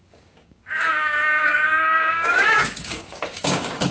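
A toddler's drawn-out vocal squeal, held at one steady pitch for about two seconds and bending upward as it ends, then a shorter, noisier burst near the end.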